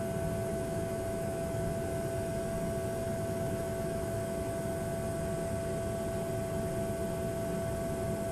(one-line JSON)
{"title": "Williams Press, Maidenhead, Windsor and Maidenhead, UK - Litho plates being burned", "date": "2014-10-02 15:09:00", "description": "In this recording, the production manager at Williams Press - Mo - talks through how the Litho-plates are created for the Litho-printing process. She explains that there are four plates per 2-page spread in every book: one for each layer of ink. The sounds you can hear are mostly of the lasers inside the machine burning the impressions for each ink layer, but at the end there is a wondrous metallic sound of the freshly burned plates emerging from the machine with a slight wobble...", "latitude": "51.53", "longitude": "-0.73", "altitude": "30", "timezone": "Europe/London"}